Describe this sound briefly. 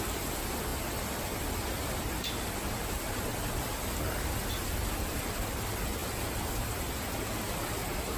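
Heavy rain pouring steadily in a thunderstorm.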